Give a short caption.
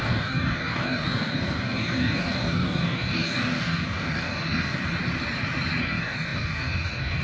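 Airliner engines running on the airfield, a steady loud drone with a low hum that holds throughout.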